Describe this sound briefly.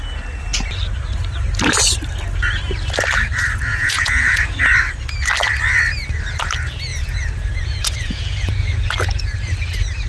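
Beef trotters set by hand into water in an unglazed clay pot: scattered sharp knocks and clunks of bone and hoof against the clay, with birds calling in the background.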